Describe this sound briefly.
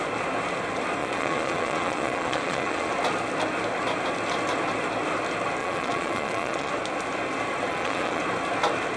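Steady running of a salmon seiner's engine and deck machinery.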